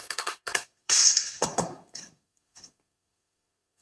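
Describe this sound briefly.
Short runs of rapid, evenly spaced clicking from a hand screwdriver working screws into a shotgun receiver.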